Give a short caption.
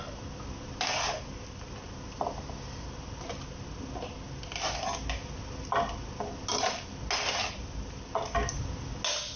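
Metal tongs clinking and scraping against a wok and a ceramic bowl in short, irregular strokes while vegetables are lifted out of broth.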